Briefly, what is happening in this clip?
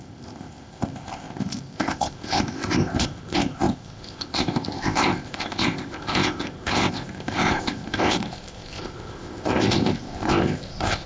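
Small hand carving tool slicing and paring chips from cottonwood bark: irregular crisp clicks and short scrapes, one cut after another.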